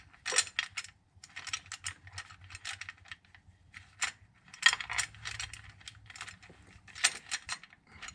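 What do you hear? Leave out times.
Ratcheting wrench clicking in short quick runs with metal clinks, as transmission pan bolts are turned to mount a shifter-cable bracket.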